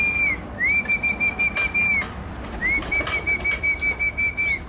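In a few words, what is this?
whistle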